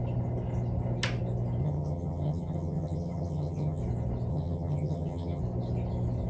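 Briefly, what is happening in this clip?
Steady low hum of running aquarium equipment, with three sharp clicks spread through it.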